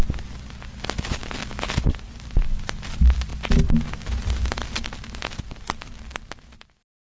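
Stylus riding a vinyl record's lead-in groove: scattered clicks and pops of surface crackle over faint hiss and a low hum. The loudest pops come just after the start and about four seconds in, and the sound cuts off suddenly near the end.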